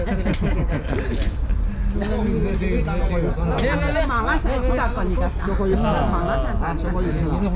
Huangxing Park, Yangpu District - Play cards
A group of older people playing cards and chatting, Binaural recording, Zoom H6+ Soundman OKM II ( SoundMap20131122- 3 )
Yangpu, Shanghai, China, 22 November 2013, 16:45